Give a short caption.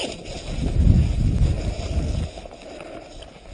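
Low rumbling buffets and rustling handling noise on the microphone, coming in swells.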